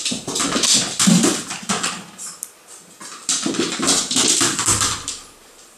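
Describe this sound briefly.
A squeaking toy egg squeaking in quick runs as a cat bats it across a laminate floor.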